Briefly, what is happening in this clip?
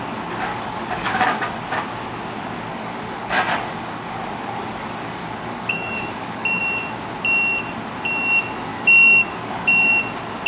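Claas Lexion 550 combine harvester running steadily.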